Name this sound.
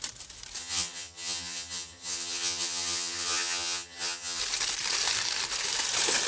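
handling noise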